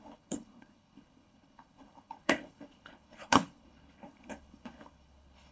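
Multimeter test leads and alligator clips being handled: scattered small clicks and knocks, two louder knocks about two and a half and three and a half seconds in.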